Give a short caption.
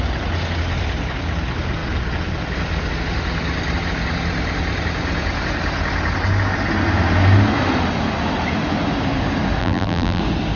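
Heavy diesel lorry engines running steadily as the trucks move off.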